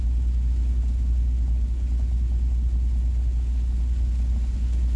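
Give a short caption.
Inside a tractor-trailer cab at highway speed: a steady low engine and road drone, with heavy rain and wind hissing against the windshield.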